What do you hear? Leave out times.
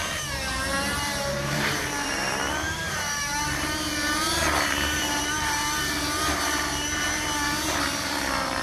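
Radio-controlled helicopter flying aerobatics, its rotor and drivetrain pitch rising and falling again and again as it manoeuvres.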